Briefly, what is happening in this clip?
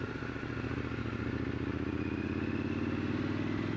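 Triumph Scrambler 1200 XC's 1200 cc parallel-twin engine under way, heard from the rider's seat.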